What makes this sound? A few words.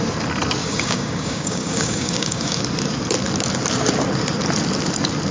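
rustling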